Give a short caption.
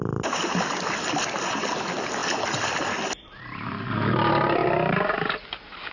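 A string of separate animal calls. First a cat's single meow falling in pitch.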